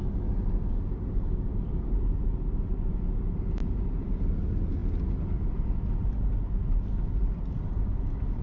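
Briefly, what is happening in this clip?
Four-wheel-drive vehicle driving on a rough dirt track: a steady, loud rumble of engine and tyres, with scattered ticks and knocks throughout.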